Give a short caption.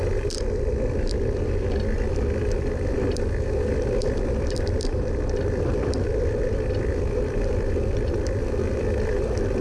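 Steady rumble and road noise of a small vehicle rolling along a concrete path, with scattered light clicks and rattles.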